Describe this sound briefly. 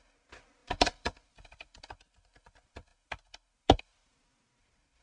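Typing on a computer keyboard.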